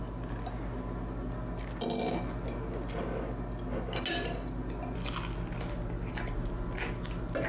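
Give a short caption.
Dishes and cutlery being handled.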